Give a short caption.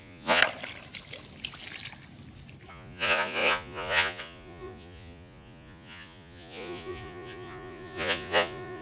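Insects or cicadas droning steadily at a high pitch, over many short sharp clinks of field snails being dropped into a metal basin as they are picked from the mud by hand.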